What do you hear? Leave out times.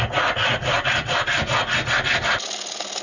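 A thin file rasping back and forth in the tang hole of a dark hardwood knife-handle block, hollowing out the inside so it fits the knife's tang. It opens with a single sharp knock.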